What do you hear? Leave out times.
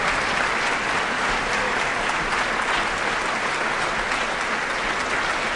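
Concert-hall audience applauding steadily.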